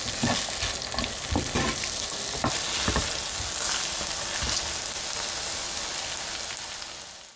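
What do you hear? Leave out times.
Beans and onion-tomato sauce sizzling in a frying pan.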